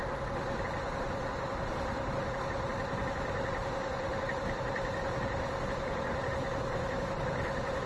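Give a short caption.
Steady engine and road noise inside a vehicle cruising on a highway, with a constant droning hum.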